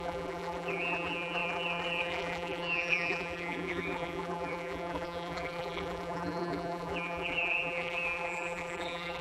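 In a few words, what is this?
bird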